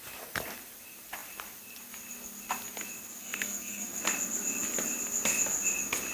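Crickets singing: a steady high trill together with a lower chirping that comes and goes. Scattered faint clicks and knocks sound now and then.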